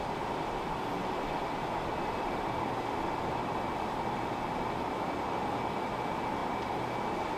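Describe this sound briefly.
Steady hum and hiss of milking-parlour machinery, the vacuum and milking equipment running without a break during milking.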